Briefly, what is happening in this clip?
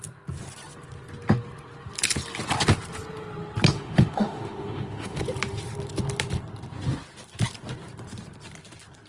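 Hand cutting at a leatherwork bench.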